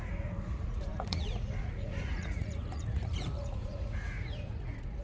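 Birds calling repeatedly in short calls and chirps over a low steady rumble, with one sharp click about a second in.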